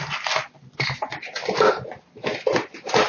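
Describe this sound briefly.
Cardboard hockey card box being opened and its foil-wrapped packs pulled out and stacked, an irregular run of crinkling, rustling and cardboard scuffs.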